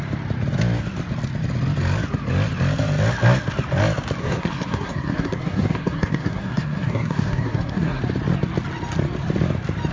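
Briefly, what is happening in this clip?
Trials motorcycle engine revved in short blips as the bike picks over rocks.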